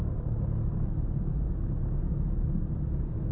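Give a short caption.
Twin-engine light aircraft's piston engines and propellers running at taxi power, heard from inside the cockpit as a steady low drone.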